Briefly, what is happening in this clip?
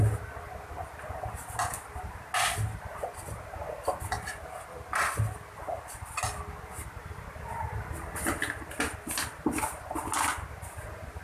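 Wooden rolling pin knocking and clicking against a metal plate as chapati dough is rolled out: about a dozen sharp, irregular taps.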